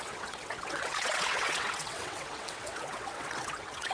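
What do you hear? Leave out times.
Gentle sea waves lapping at a pebble beach.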